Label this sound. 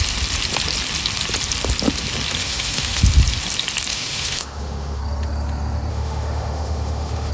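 frying food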